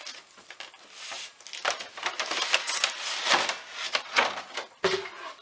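Clear plastic packaging crinkling and rustling as a vinyl figure in its plastic bag and container is pulled up out of a cardboard box. The rapid crackling is busiest from about two seconds in.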